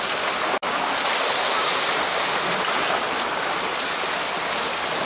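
Sea surf washing against the rocks below a shoreline ledge, a steady rush of water, which cuts out for an instant about half a second in.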